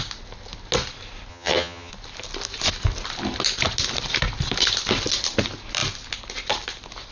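Fingers poking and squeezing a soft, sticky glue slime, making sharp wet pops: a few spaced about a second apart at first, then a quicker run of small crackling pops and squelches.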